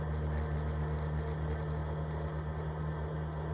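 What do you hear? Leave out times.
CFMoto ATV engine running steadily under way at a constant pace on a snowy track, a loud, even engine drone with no change of revs.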